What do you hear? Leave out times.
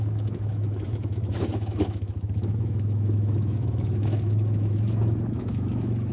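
Engine of the small motor vehicle being ridden, heard from on board, running steadily under way.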